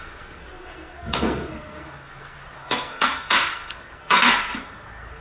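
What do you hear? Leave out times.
Plastic parts of a Miele Triflex HX2 cordless stick vacuum being handled and fitted together.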